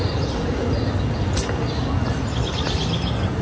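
City park ambience: small birds chirping repeatedly, with a short rapid trill about two and a half seconds in, over a steady low rumble of distant city noise. Two sharp clicks, one about one and a half seconds in and one near the end.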